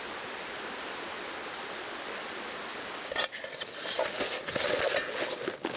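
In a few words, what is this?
camp stove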